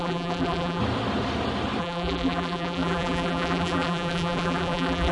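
Crane's engine running steadily while a load hangs from its hook, with a couple of faint clicks about four seconds in.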